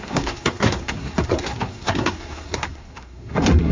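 Irregular drips or drops of rain tapping on the camper van's roof, heard from inside the cab, several sharp ticks a second, just after a hailstorm. They stop about three seconds in, and a louder low rushing noise takes over near the end.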